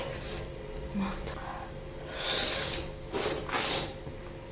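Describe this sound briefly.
Close-miked eating sounds: sucking and slurping meat off a beef rib bone, in several loud slurps with smacking clicks between.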